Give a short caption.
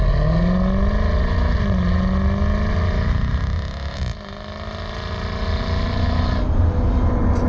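Jaguar F-Type SVR's supercharged 5.0-litre V8, heard close to its quad exhaust tips.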